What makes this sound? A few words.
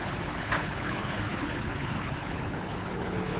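traffic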